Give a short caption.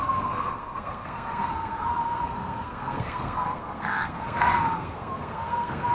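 A car's steady whirring hum.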